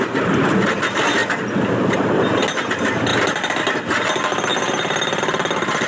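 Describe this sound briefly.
Excavator-mounted hydraulic rock breaker hammering on quarry stone, a rapid, continuous pounding that keeps going without a break.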